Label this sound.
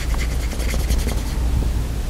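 paintbrush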